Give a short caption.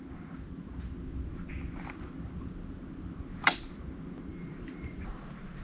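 A steady high-pitched insect chorus over a low background rumble.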